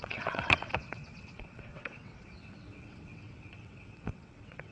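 Plastic dog-food bag rustling and crackling as it is handled, mostly in the first second, with one more click about four seconds in, over a steady high-pitched whine.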